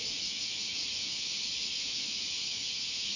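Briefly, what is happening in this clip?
Steady, high-pitched insect chorus, even and unbroken.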